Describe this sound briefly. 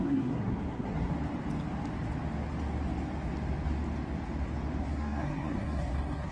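Steady city traffic noise at a tram stop with a low hum.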